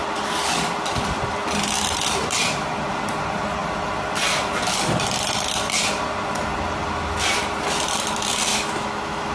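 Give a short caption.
Mattress compressing and packing machine running with a steady hum, over which come about fifteen short rustling scrapes at uneven intervals, from the plastic-wrapped mattress roll and packing sheet being handled.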